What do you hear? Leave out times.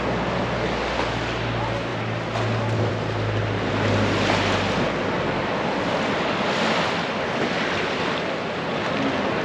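Small waves washing on a sandy beach, with wind buffeting the microphone.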